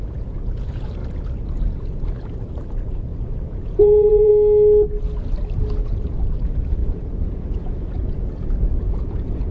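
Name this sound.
foghorn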